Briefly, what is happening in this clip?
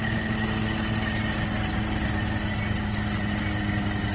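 Tractor engine running with a PTO-driven trailed forage harvester chopping standing corn for silage.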